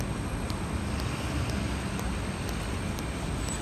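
Steady road traffic noise from a city street, a low rumble with no single event standing out.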